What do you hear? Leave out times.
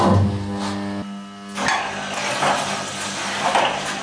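MAHO MH400E CNC milling machine drilling holes with a twist drill under flood coolant. A steady running noise gives way to scattered clicks.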